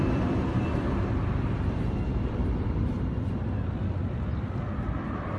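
Steady outdoor traffic noise from passing road vehicles, an even rumble and hiss with no distinct events.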